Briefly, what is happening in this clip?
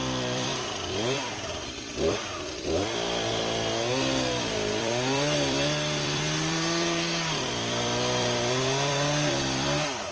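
STIHL chainsaw running and cutting into a large pine log. Its engine revs up and down repeatedly.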